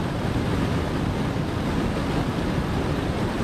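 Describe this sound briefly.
Bell Boeing MV-22B Osprey tiltrotor noise, a steady dense rush of rotor wash and engine with no speech.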